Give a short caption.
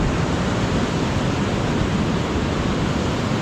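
Steady, even wash of ocean surf, mixed with wind on the microphone, with no separate sounds standing out.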